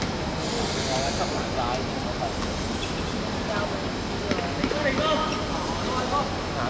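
Scattered, distant calls and talk of people at a football pitch over a steady outdoor background noise, with a brief hiss about half a second in.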